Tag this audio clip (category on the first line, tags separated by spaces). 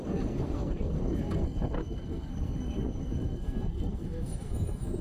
Sound effects > Vehicles
tram rail vehicle